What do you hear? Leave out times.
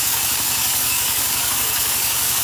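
Large sawmill band saw running steadily while ripping a timber slab lengthwise.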